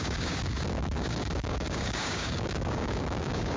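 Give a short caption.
Red Burn, a mountain stream in spate with thawing snow, rushing loudly and steadily over rocks, with wind buffeting the microphone as a low rumble.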